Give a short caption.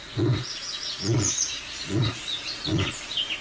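Male Asiatic lion roaring.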